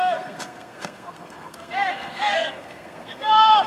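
Players on a football pitch shouting short calls during play, ending with a longer held shout. Two sharp knocks about half a second in, between the shouts.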